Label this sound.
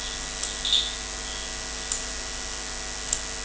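computer mouse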